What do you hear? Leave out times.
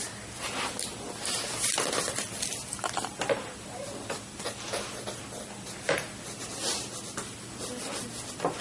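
Pencil strokes scratching on paper, irregular and short, with scattered light taps and clicks.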